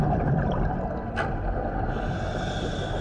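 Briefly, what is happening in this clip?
Underwater ambience as picked up by a camera in an underwater housing.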